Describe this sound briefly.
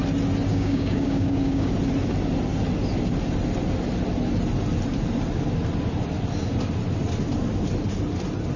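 Steady rumble of a moving motor vehicle, engine hum and road noise, with no sudden events.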